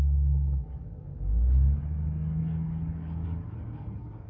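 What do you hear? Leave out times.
Loaded Kenworth cab-over log truck's diesel engine running loud as the truck moves off.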